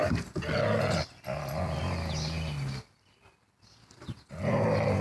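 Dogs growling while play-fighting, in several rough bursts, the longest held growl lasting about a second and a half. There is a pause of about a second and a half before another growl near the end.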